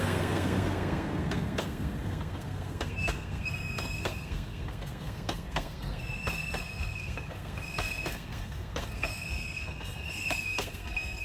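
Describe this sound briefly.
Alishan Forest Railway train behind a DL-43 diesel locomotive passing and moving away.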